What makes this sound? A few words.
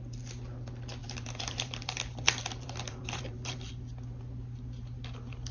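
card packaging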